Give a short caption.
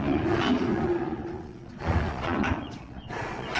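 Bull in a metal stock trailer: repeated knocks and clangs of the animal shifting against the trailer walls.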